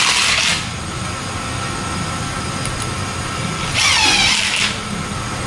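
Cordless power driver running the supercharger's front nose-cover bolts in, in two short bursts: one right at the start that whines up in pitch, and another about three and a half seconds in whose pitch dips and recovers as the bolt takes up.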